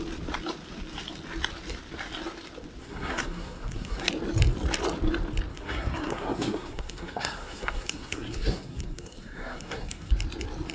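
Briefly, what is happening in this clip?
Mountain bike riding over dry, leaf-covered dirt singletrack: tyres crunching through leaves and twigs, with frequent small clicks and rattles and a few louder thumps over bumps.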